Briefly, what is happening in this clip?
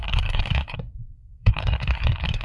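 Fast typing on a GMK67S mechanical keyboard with Gateron Ultra Glory Pro Yellow linear switches and Womier DS PBT keycaps: a dense, rapid clatter of keystrokes in four runs, broken by three short pauses.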